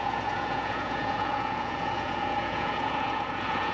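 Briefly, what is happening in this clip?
Loram rail grinder train passing at work, its dozens of electrically driven grinding stones cutting the railheads: a loud, steady grinding noise with a high whine running through it, over the locomotives' rumble.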